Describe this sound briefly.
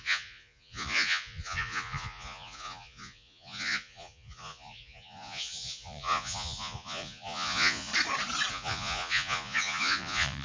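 Monkeys screeching and chattering during a fight.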